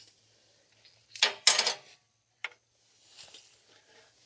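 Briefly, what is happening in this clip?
Scattered metallic clinks and knocks of hand tools on a truck battery box as the battery hold-down nuts are worked loose with a wrench, socket set and a cordless impact driver, with a few low muttered words in between.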